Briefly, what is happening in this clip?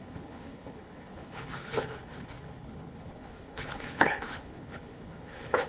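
Kitchen knife slicing yellow peaches on a wooden cutting board.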